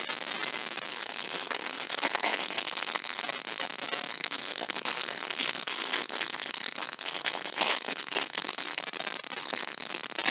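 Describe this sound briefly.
Electric router cutting a deep mortise into wood: a steady harsh noise.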